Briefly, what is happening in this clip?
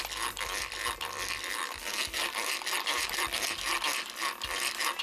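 A thin saw blade cutting through plywood, a rough rasping scrape in quick irregular strokes.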